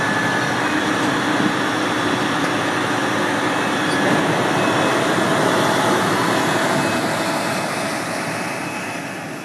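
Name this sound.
tow truck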